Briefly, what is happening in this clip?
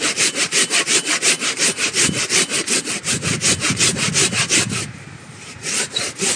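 Hand saw cutting through a cedar log in quick, even push-pull strokes, in several runs with short pauses between them.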